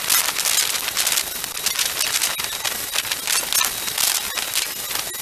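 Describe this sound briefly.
Irregular crackling.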